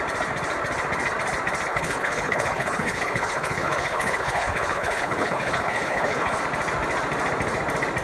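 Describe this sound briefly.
A 1-inch-scale ride-on miniature train running along its track, a steady mechanical running sound with a fast, regular clicking.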